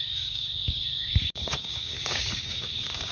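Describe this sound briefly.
Insects droning in a steady high-pitched chorus.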